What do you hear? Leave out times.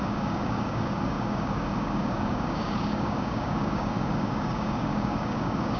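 Steady outdoor background noise, a low even hum under a hiss.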